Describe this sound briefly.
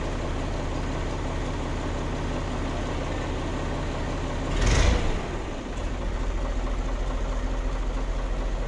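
New Al-Ghazi 65 hp tractor's diesel engine idling steadily.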